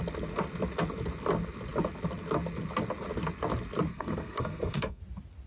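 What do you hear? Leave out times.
Bosch front-loading washing machine in its main wash: the drum tumbles the wet laundry through the water with sloshing and light ticking.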